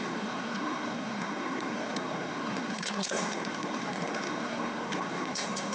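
Clinks and rattles of parts being worked free and lifted out at the timing end of an engine bay, in two bursts: one about three seconds in and another near the end, over a faint steady hum.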